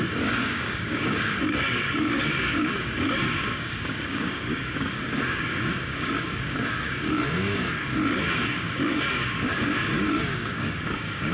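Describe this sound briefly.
Several enduro dirt bikes idling at a start gate, with their engines repeatedly blipped.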